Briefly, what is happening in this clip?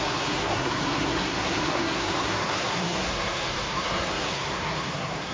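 Wind and water rushing past a motorboat under way, with its engine running at a steady pitch.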